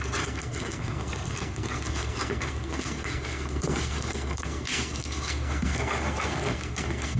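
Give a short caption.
Handling noises of a foam RC airplane being put together: the tail section rubbed and pushed onto the fuselage with its wires fed through, giving scattered small scratches and rustles.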